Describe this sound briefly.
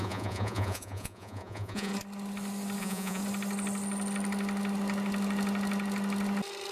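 Myford lathe running while a phosphor bronze piston blank is centre-drilled, tapped and turned.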